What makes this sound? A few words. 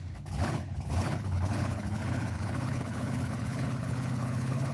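car engine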